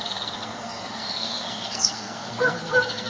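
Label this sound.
birds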